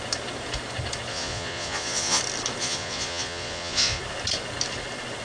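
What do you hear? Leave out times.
Small plastic LEGO pieces clicking and tapping now and then as they are picked up and pressed together.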